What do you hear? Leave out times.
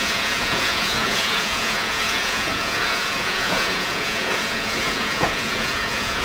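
A train hauled by the LNER A1 steam locomotive 60163 Tornado, heard from an open carriage window while it runs: a steady hissing rush.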